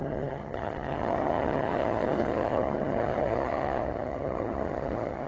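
Mitsubishi L200 pickup's engine running under load as its tyres churn through deep mud, getting louder about a second in and easing slightly near the end.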